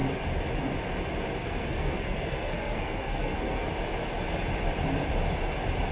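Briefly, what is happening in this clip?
Steady running noise of a moving passenger train, heard from inside the carriage.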